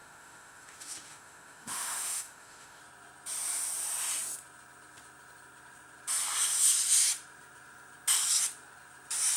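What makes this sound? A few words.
airbrush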